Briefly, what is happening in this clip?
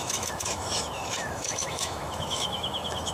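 Spyderco Paramilitary 2 folding knife with a full-flat-ground S30V blade cutting into a wooden board under heavy body weight: irregular sharp cracks and snicks as the blade bites into the wood and splits off shavings.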